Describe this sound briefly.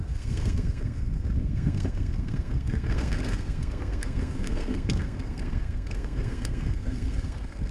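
Wind buffeting the camera microphone as a Norco Range mountain bike rolls fast down a dirt singletrack, with irregular clicks and knocks from the bike jolting over the trail.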